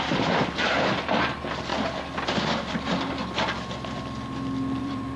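Footsteps crunching and scraping through dry brush and loose boards and rusted sheet-metal debris, with rummaging among the junk. It comes in irregular bursts, with quieter gaps between.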